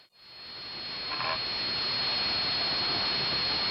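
Steady low hiss with a thin, constant high-pitched whine: the recording's own background noise. The sound drops out completely for a moment just after the start, at an edit fade.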